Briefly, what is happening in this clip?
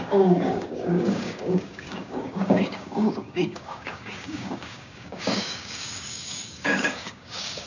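Soft wordless vocal sounds, cooing and whimpering, as a baby is lifted and hugged.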